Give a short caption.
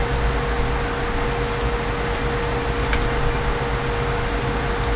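Computer mouse clicking, about eight short clicks at irregular intervals, over a steady hum.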